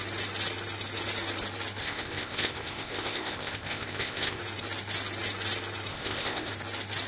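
Banknote counting machine running, its motor humming steadily while bills riffle through with a fast, even flutter.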